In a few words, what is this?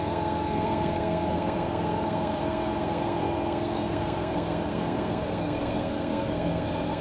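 truck engine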